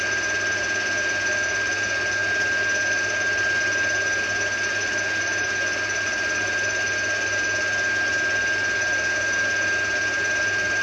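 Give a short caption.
16mm film projector running: a steady mechanical whir with a constant whine.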